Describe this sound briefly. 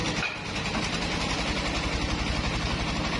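Sawmill engine running.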